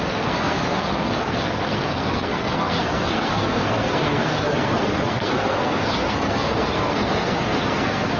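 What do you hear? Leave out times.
Steady outdoor background hiss with many faint, short, high chirps of small birds scattered through it.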